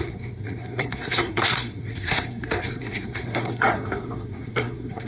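Pokémon trading cards being handled: soft scattered clicks and rustles as the freshly unpacked cards are slid and flipped in the hands.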